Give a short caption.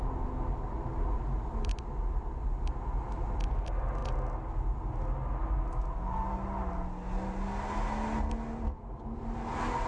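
BMW M140i's turbocharged 3.0-litre straight-six with a JB4 tune and BCS valved exhaust, driven hard on track and heard inside the cabin over heavy tyre and road rumble.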